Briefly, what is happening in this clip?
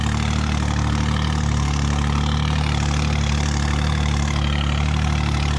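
New Holland 3600-2 tractor's diesel engine working under load as it pulls a seven-tine cultivator through dry soil.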